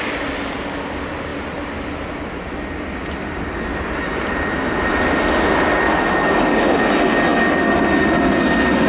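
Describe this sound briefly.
Boeing 747-400 freighter's four jet engines at takeoff power as it climbs away.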